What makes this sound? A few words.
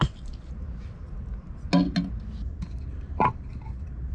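wood chopping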